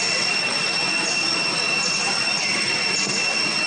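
Outdoor insect drone: a steady high-pitched hum at two pitches, with a short falling chirp repeating roughly every three-quarters of a second, and a single soft knock about three seconds in.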